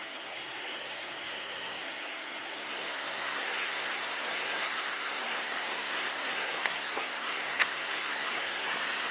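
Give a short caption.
Waterfall rushing steadily, an even wash of falling water.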